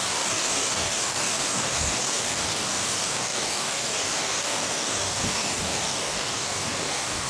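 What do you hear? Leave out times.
Heavy tropical downpour: rain falling steadily onto flooded ground, foliage and a lake, with water streaming off the edge of a thatched roof.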